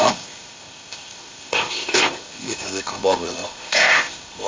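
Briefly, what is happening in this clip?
A spatula clanks and scrapes in a frying pan of curry shrimp as the sauce is stirred, in a few separate bursts.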